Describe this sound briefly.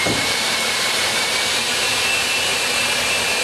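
Sunnen line hone running, its honing mandrel spinning through an engine block's main bearing bores to true them and tighten the main bearing clearance.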